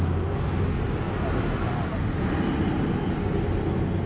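A motor vehicle engine running steadily with a low, even rumble.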